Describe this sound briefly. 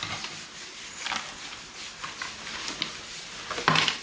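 Cardboard box and packaging being handled as a solar sensor light is taken out.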